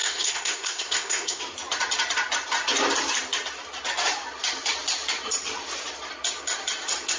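Pedestal spot-welding machine firing a rapid string of sharp snaps, several half a second in clusters with short pauses, as a bracket is welded onto a steel motorcycle mudguard.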